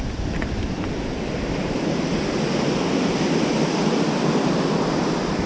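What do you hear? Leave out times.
Specialized S-Works 29er mountain bike ridden hard down a rocky trail and stone steps: tyres, chain and frame knock and rattle over the rock, with wind rushing over the action camera's microphone.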